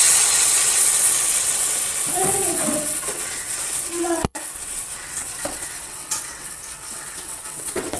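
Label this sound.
frying food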